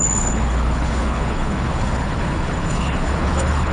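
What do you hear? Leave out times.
Steady city road traffic: cars and buses running past along a busy embankment road, a continuous low noise of engines and tyres with no breaks.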